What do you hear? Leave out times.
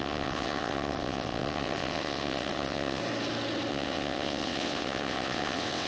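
Several Clyde-EMD two-stroke diesel-electric locomotives at the head of a loaded grain train working hard up a grade, with a loud, steady engine drone.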